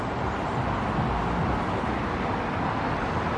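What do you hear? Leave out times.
Steady road traffic noise, a continuous low rumble of passing vehicles.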